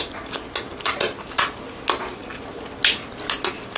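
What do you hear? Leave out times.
Close-miked mouth sounds of fingers being sucked and licked clean of sauce: a quick, irregular series of sharp wet smacks and pops from the lips.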